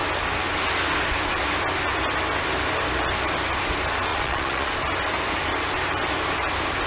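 Steady hiss with a low rumble underneath, and a couple of brief clicks.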